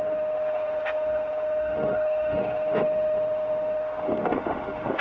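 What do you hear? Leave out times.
Federal Signal 2001-130 outdoor warning siren sounding a steady tone at a distance.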